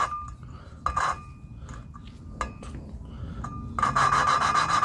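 A poppet valve being hand-lapped into its seat with lapping compound. In the first second or so the valve is tapped against the seat twice, each time with a ringing metallic clink, and a few faint clicks follow. From about four seconds in, a steady gritty rubbing starts as the valve is twisted against the compound-coated seat.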